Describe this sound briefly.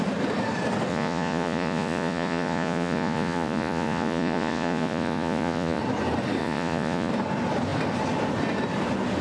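Double-stack intermodal freight train of container-laden well cars rolling past at speed: a steady, unbroken rumble and clatter of steel wheels on the rails, with faint ringing tones over it.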